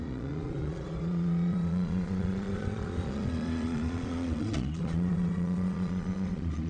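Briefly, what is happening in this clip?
The Volvo B30 straight-six engine of a 1970 Marcos 3000 GT heard from inside the cabin, pulling through the gears of a Quaife sequential gearbox.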